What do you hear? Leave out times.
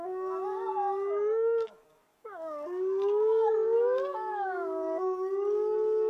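Several timber wolves howling in chorus.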